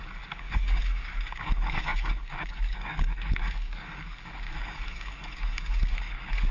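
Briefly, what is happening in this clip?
Wind buffeting a helmet-mounted action camera's microphone during a fast mountain-bike descent of a rough dirt and rock trail, with a steady low rumble and the tyres and bike rattling and knocking over bumps throughout.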